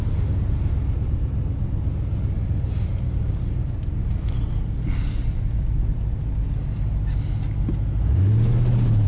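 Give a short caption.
Car engine and road rumble heard from inside the cabin while driving slowly.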